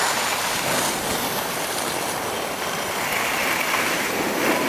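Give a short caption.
Steady rushing noise of skiing downhill.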